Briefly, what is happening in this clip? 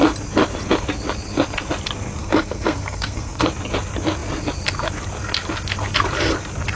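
Close-miked chewing and crunching of Kurkure corn puffs and chow mein noodles, with a steel spoon clinking and scraping on the plate as the food is gathered up.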